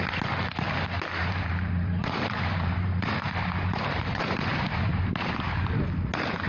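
Blank gunfire from a staged Western gunfight: a string of sharp shots at irregular intervals, some close together and some a second or more apart, over a steady rushing background noise.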